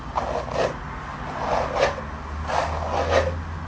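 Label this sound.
hair handling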